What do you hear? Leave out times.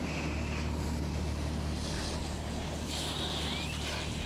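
Pressure washer running: a steady motor hum that swells and eases as the wand is triggered, under the hiss of water spraying onto the fish-cleaning table.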